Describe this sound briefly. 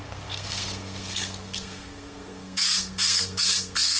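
Aerosol spray adhesive being sprayed in a series of short hissing bursts.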